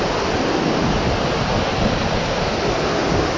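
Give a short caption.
Waterfall pouring down a deep shaft, a steady rush of falling water, with wind buffeting the microphone.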